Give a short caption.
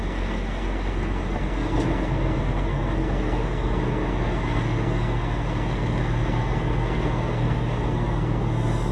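Semi truck's diesel engine running steadily as the truck creeps forward at walking pace, heard from inside the cab, with an even hiss over it.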